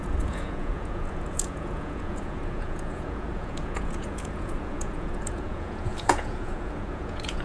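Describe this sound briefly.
Close-miked eating of king crab legs: wet chewing and squishing with scattered sharp clicks.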